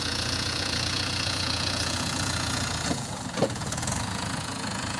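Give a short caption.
Diesel tractor engine running steadily with a low, pulsing drone.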